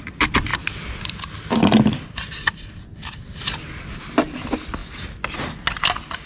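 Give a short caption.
Hard plastic switch panel being scraped and trimmed with a utility knife: a rough, uneven scraping with several sharp knocks.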